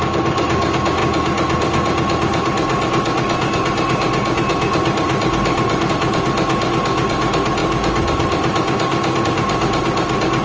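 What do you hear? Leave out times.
CNY E900 embroidery machine stitching a design: rapid, even needle strokes over a steady motor whine.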